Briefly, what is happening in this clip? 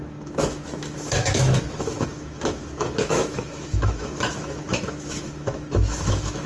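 Utility knife cutting into a cardboard figurine box and the box being handled: irregular clicks, scrapes and knocks.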